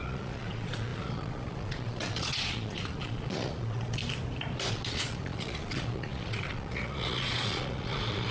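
Close-up biting and crunching of a cheese-covered tortilla chip: a few crisp crunches, the loudest about three seconds in, then chewing, over a steady low hum.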